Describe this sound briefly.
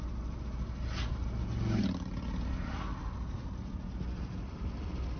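Steady low rumble of a car driving along a road, heard from inside the moving car: tyre and wind noise.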